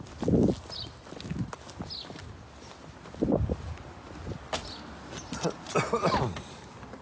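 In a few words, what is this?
footsteps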